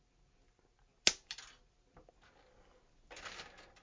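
Flush side cutters snipping a part off a plastic model-kit runner: one sharp snap about a second in, followed by a few small clicks. A brief rustle of handling comes near the end.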